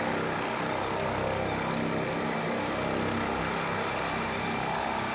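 Helicopter's turbine engines and rotor running at take-off power as it lifts off the ground. A loud, steady sound with a high whine.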